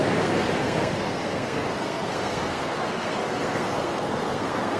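Small sea waves breaking on a sandy beach: a steady wash of surf.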